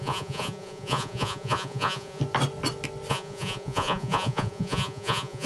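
Kitchen knife dicing tomatoes on a wooden cutting board: quick, uneven taps of the blade striking the board, about three a second, over a faint steady hum.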